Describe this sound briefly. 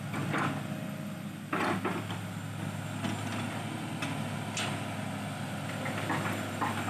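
Shanghai diesel engine of an XGMA XG822EL crawler excavator running at a steady drone while the boom and bucket work, with scattered knocks and clatter from the bucket digging into the brushy bank.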